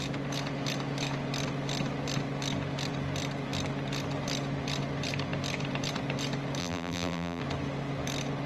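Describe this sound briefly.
Hand ratchet clicking as small bolts are run down.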